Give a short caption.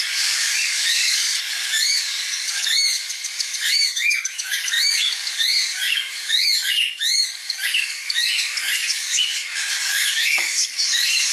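Cockatiel chick begging while being hand-fed from a syringe: a fast, continuous run of short, high-pitched chirps, each rising and falling.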